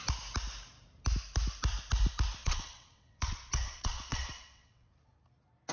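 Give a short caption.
Small brass hammer tapping on the metal of a 1950s Sears and Roebuck chainsaw's recoil starter, knocking a mushroomed metal edge back down around the screw heads.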